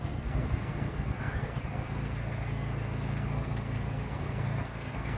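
Storm wind rushing steadily through birch and other trees, with a steady low hum underneath.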